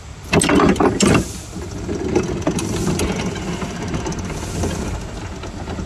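A short burst of metallic clanks about half a second in as the miniature train starts off, then the electric test locomotive's traction motor and the cars rolling slowly on the rails with a steady low rumble and hum.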